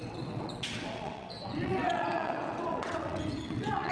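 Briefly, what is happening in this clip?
Live sound of a basketball game in a gym: a basketball bouncing on the hardwood floor, with players' voices calling out on the court.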